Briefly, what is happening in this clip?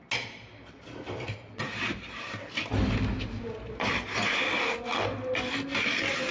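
Bricklaying sounds: hollow clay bricks and mortar being knocked and scraped.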